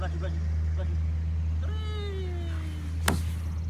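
A long vocal call falling in pitch, about halfway through, as a toddler rides down a plastic playground slide, followed by a single sharp knock near the end. A steady low rumble runs underneath.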